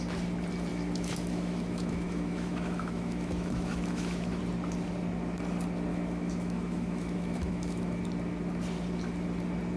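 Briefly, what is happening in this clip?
A dog mouthing and chewing a toy: a few scattered soft clicks and squishes over a steady low hum.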